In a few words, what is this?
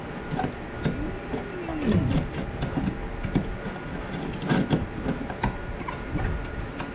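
knocks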